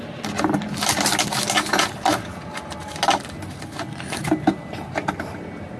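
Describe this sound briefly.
Hands handling and fitting together grey plastic pipe fittings and a metal hose fitting: scattered clicks, taps and scrapes.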